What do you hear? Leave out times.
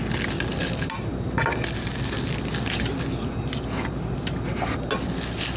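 Boiled mini potatoes being mashed with a plastic potato masher in a metal saucepan: soft squishing with irregular knocks and scrapes of the masher against the pot.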